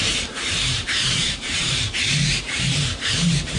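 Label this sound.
lint roller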